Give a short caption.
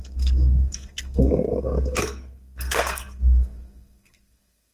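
Scattered sharp clicks and taps with low thumps, as of small parts and tools being handled by hand.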